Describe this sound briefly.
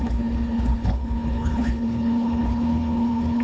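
Bobcat E10 mini excavator's engine running steadily at constant speed while the machine works.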